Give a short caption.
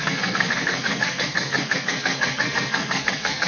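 Working model of Stephenson's steam engine running steadily, with a fast, even mechanical beat.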